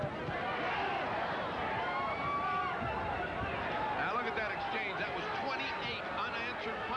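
Arena crowd at a boxing match: many voices shouting and calling over one another in a steady din.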